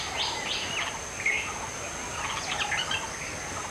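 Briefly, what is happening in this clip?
Red-vented bulbul calling: short chirps and whistled notes scattered throughout.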